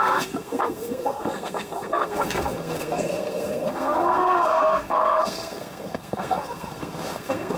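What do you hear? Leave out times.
Chickens clucking.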